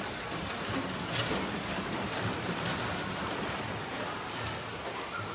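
Big Dipper wooden roller coaster train rolling around the curved station track, a loud, steady rumble and rattle of its wheels with a few sharp clacks, easing off slightly near the end as the last car goes into the tunnel.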